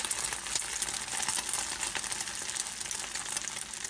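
An egg-coated chana dal kabab patty shallow-frying in oil in a frying pan: a steady sizzling hiss with frequent small crackling pops as the egg coating spatters.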